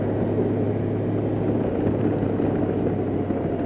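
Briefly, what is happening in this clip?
Honda Gold Wing's flat-six engine running as the motorcycle rides through traffic, with wind and road noise.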